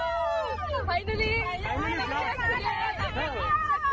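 Several people singing and shouting together at once, with long drawn-out calls, over the low rumble of the moving vehicle they are packed into.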